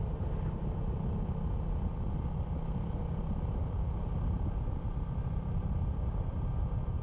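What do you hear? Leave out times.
97cc motorbike engine running steadily while riding, with a constant low rumble.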